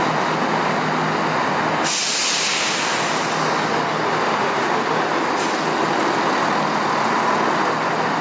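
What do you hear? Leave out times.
Diesel train running at the platform.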